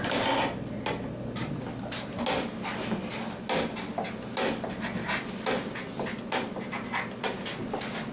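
Felt-tip marker writing on paper on a clipboard: a run of short, separate pen strokes at an uneven pace.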